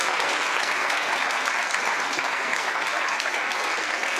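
Audience applauding: many hands clapping in a steady, even patter.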